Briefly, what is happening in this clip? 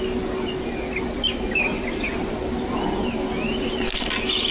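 Baitcasting reel cranked steadily through a soft-lure retrieve, with faint bird chirps.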